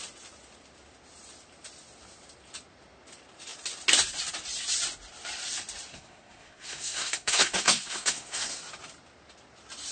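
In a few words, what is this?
knocking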